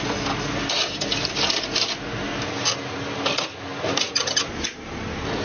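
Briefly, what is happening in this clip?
Hands handling computer hardware: repeated clicks, knocks, scrapes and rattles of metal and plastic parts of a motherboard and a graphics card.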